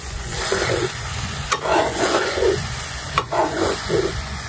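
Long metal ladle scraping and stirring thick saag in a metal kadhai, stroke after stroke, with a couple of sharp clinks of metal on the pan. Under it the greens sizzle as they fry in oil with onion, garlic and chilli.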